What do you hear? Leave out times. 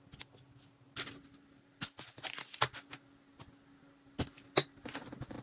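Irregular clicks, taps and brief scrapes of tools and leather being handled on a workbench during leatherwork, over a faint steady hum.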